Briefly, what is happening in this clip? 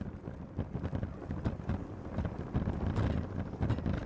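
Wind rushing over the microphone of a bicycle-mounted action camera, with the bicycle's tyres rolling on pavement.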